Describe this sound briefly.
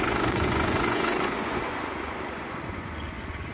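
Petrol engine of a Woodland Mills HM126 portable bandsaw mill running at working speed while the band blade cuts along a live oak log.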